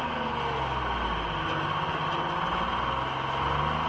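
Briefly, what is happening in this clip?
Treefarmer cable skidder's diesel engine running under load while dragging a hitch of logs, its pitch rising and falling again and again as the throttle changes.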